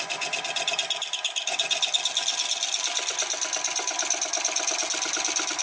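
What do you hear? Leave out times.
Sieg SX2P mini mill running with a slitting saw spinning, a steady whine.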